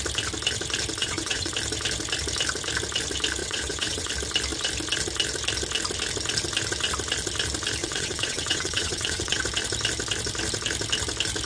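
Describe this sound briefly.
Vintage Empire toy water pump, belt-driven by a Tarot Stirling engine, running steadily and pouring a trickling stream of water from its brass spout into its tray.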